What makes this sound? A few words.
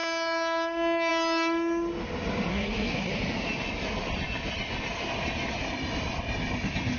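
train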